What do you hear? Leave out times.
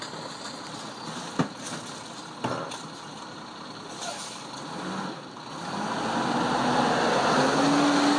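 Automated side-loader garbage truck's diesel engine running.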